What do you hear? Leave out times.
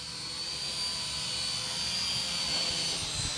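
Small quadcopter drone in flight.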